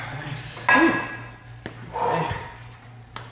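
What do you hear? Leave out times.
A man straining and exhaling hard as a set of close-grip barbell bench press ends, with a loud burst as the loaded barbell goes back onto the rack.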